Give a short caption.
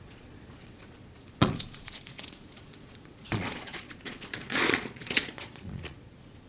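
Small plastic bags of camera-mount parts crinkling and rustling as they are handled and opened.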